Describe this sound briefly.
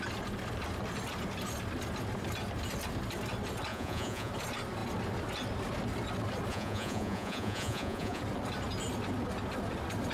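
A 1924 narrow-gauge steam locomotive running along 610 mm gauge track, heard from close behind its cab: a steady, loud running clatter of wheels and motion over a low drone, with light irregular clicks.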